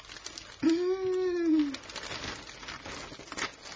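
Clear plastic vacuum storage bags crinkling as they are handled. About a second in, a single pitched hum lasting about a second, rising slightly then falling, is the loudest sound.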